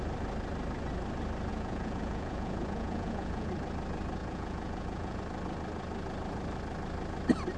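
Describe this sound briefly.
Vehicle engine idling steadily with a low rumble.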